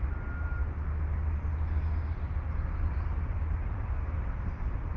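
Steady low rumble of a 1981 Rolls-Royce Camargue's 6.75-litre V8 and road noise while cruising, with no revving.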